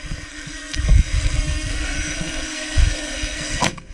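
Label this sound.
revolver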